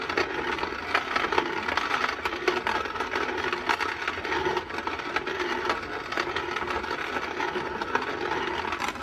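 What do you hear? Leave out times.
Coffee beans poured into the brass hopper of a hand-crank box coffee grinder.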